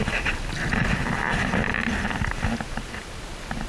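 Water splashing and sloshing as a hooked flathead catfish thrashes at the surface near the bank, with scattered clicks and one sharp knock about a second in.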